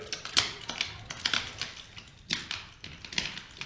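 Tipp-Kick tabletop football game in play: a string of irregular sharp clicks and taps as the kicker figures are pressed and kick the small ball across the board. One knock about two and a half seconds in is louder than the rest.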